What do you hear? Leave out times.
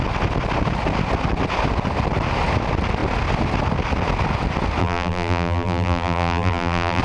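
Motorcycle cruising at highway speed: steady wind rush over the bike-mounted camera's microphone, mixed with the engine and road noise.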